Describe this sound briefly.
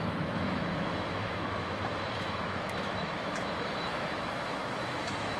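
Jet engines of a Boeing 767-300ER at taxi power: a steady rushing hiss with a faint high whine.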